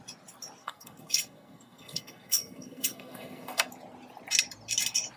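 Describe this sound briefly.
Irregular small metal clicks and clinks, many separate taps with no steady rhythm, as drop-in T-nut mounting hardware is worked into the slotted rail of a roof rack.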